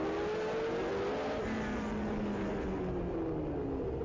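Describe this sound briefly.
Onboard sound of a 1974 Hesketh 308 Formula One car's Cosworth DFV V8 at racing speed, the revs climbing under acceleration and falling through gear changes and braking, again and again through the tight corners.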